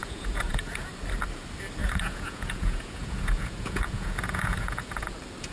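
Low rumble of wind on a body-worn microphone, with scattered clicks, taps and rustles from someone moving about and handling a parked motorcycle.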